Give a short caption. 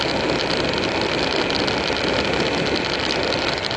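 Steady rush of wind over the microphone of a camera on a moving motorcycle.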